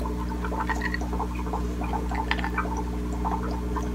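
Aquarium air pump (bubble machine) humming steadily, with water bubbling and dripping in the tank as small scattered ticks.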